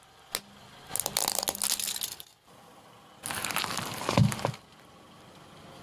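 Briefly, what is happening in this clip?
Hard plastic wind-up toy cracking and snapping as a car tyre rolls over and crushes it.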